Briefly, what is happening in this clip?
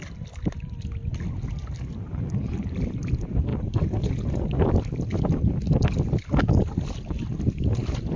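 Wind buffeting the microphone, a loud irregular low rumble.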